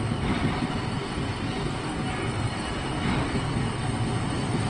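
Metal lathe running while a single-point tool faces the end of a steel ring, a steady machine noise with the sound of the cut over it. The cut is rougher and more uneven for about the first two seconds, then settles steadier.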